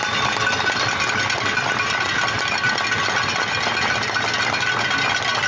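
Arena crowd applauding steadily, a dense continuous clatter of many hands clapping.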